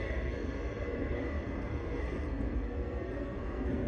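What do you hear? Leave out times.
Seoul Subway Line 9 train picking up speed, heard from inside the rear, unpowered car.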